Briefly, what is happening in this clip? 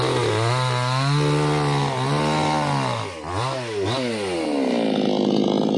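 Chainsaw cutting into a felled palm trunk.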